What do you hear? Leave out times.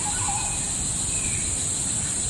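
Tropical rainforest ambience: a steady high-pitched insect drone under bird calls.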